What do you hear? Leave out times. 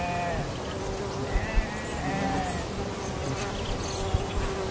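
A flock of sheep bleating at intervals across an open pasture, several separate calls.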